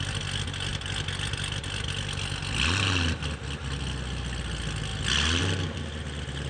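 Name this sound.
car engine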